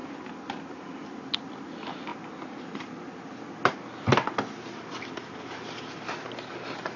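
Plastic DVD case being handled: a few scattered clicks and taps, the sharpest two close together a little past halfway, over a faint steady low hum.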